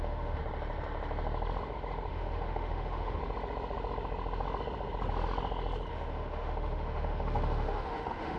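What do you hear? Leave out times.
A compact tractor's diesel engine running steadily.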